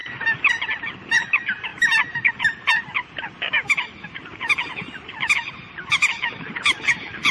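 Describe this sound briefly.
A flock of Eurasian coots calling.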